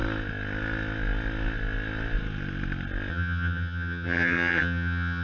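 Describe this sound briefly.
Honda CRF150F dirt bike's single-cylinder four-stroke engine running under way, its revs rising and falling with the throttle.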